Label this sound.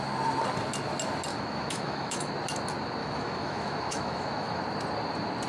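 clicks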